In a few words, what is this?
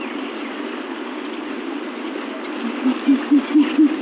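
owl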